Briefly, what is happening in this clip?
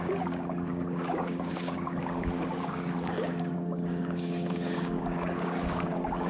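A motorboat engine running at a steady, even hum, with water lapping and a few light knocks.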